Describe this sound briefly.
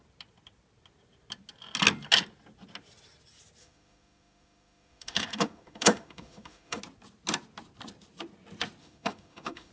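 Irregular metallic clicks and taps, some in quick runs, from a screwdriver and screw being worked in a steel breaker box, as when the green bonding screw that ties the neutral bar to the panel is fitted.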